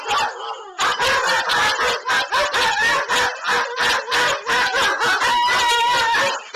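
A Vizsla and a Weimaraner howling together, with quick repeated barks over a held howl. Near the end the barks stop and one long steady howl carries on.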